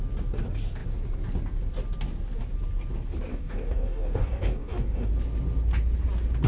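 Footsteps and the wheels of carry-on suitcases rolling and clicking along a jet bridge floor, over a steady low rumble. A sharp knock comes near the end.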